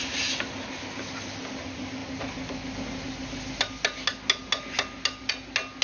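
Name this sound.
hammer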